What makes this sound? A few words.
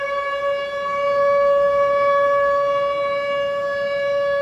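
siren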